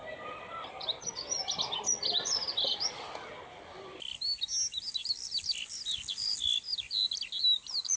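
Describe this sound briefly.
Birds chirping and singing. First come fast runs of short high chirps.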